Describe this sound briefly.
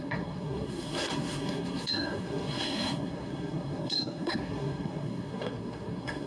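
Sharp clicks and light clinks of lab handling on a bench.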